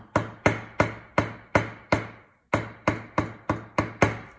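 Small ball-peen hammer tapping a wire rivet through an enameled piece against the anvil of a bench vise, in quick light metal taps about three a second with a short pause a little past the middle. It is tightening a rivet that had worked loose.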